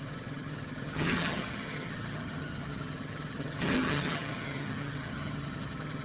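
BMW GS Adventure boxer twin with a Jekill & Hyde exhaust on a de-catted header, valve fully open, idling steadily. The throttle is blipped twice, about half a second in and again about three and a half seconds in, the revs rising sharply and falling back to idle each time.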